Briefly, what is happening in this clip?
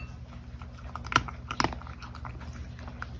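Cat crunching and chewing dry kibble: faint scattered crunches throughout.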